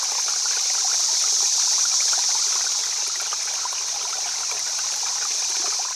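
River water running and babbling steadily, a bright rushing hiss with small splashes through it; it fades out near the end.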